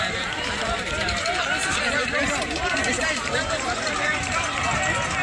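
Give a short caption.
Footfalls of a large pack of cross-country runners on grass, mixed with a crowd of spectators calling and shouting encouragement.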